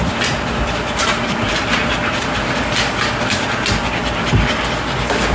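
Dogs panting faintly, with a few soft clicks and a low thump about four and a half seconds in.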